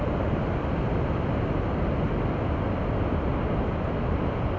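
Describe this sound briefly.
Rjukanfossen, a large waterfall running at full flow, gives a steady, even rush of falling water.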